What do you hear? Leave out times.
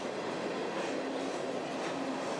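Freight train rolling at speed, heard from aboard one of its cars: a loud, steady rumble and rattle of the wheels on the rails, with a few sharper clacks.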